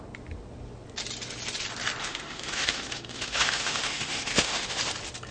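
Aluminium foil crinkling and rustling under a hand for about four seconds, starting a second or so in. A dull low thump near the end.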